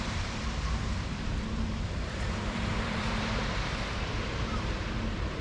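Steady outdoor noise of wind and surf beside a beachfront street, with a low steady hum underneath that fades out about two-thirds of the way through.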